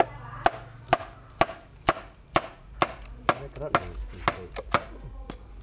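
Steady chopping with a blade: about a dozen sharp chops, roughly two a second.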